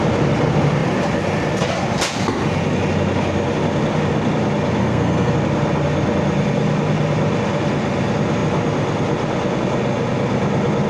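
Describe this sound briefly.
Tesla electric drive motor running under a Turbo Electric controller's low-frequency VFD drive, a loud, steady drone.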